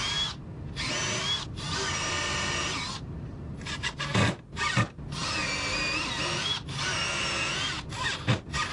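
Cordless drill running in about six short bursts, its motor whine rising and falling in pitch with the trigger, as it works at a joint in the wooden backboard frame. Two sharp knocks come near the end.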